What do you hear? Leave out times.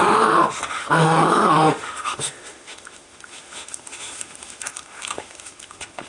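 Kuvasz puppy growling in several loud, short bursts over a piece of raw meat, guarding its food as a hand comes close.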